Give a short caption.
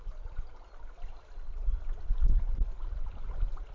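River water rushing steadily.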